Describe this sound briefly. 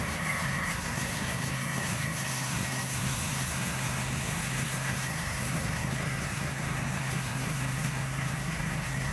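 Husqvarna Rider 17 AWD ride-on's engine running steadily while driving the front rotary sweeper brush through snow, with a high rushing noise from the spinning brush and thrown snow that swells and fades.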